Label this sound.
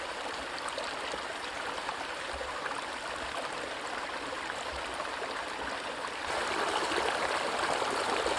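stream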